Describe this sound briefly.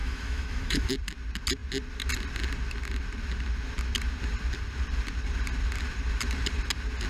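Wind buffeting the microphone of a camera mounted outside a moving car: a heavy low rumble with frequent crackles and rattles, over the car's own driving noise.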